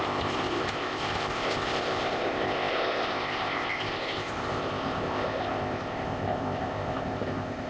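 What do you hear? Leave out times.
Train of a Custom Coasters International wooden roller coaster running along its wooden track, a steady rumble.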